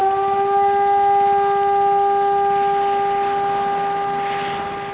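Air-raid siren holding one steady wailing pitch, slowly growing fainter near the end.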